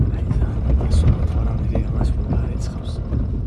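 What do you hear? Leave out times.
Mitsubishi Pajero iO engine working under load on a hill climb, heard from inside the cabin as a steady low rumble. A few sharp knocks and rattles come from the body as it goes over rough ground.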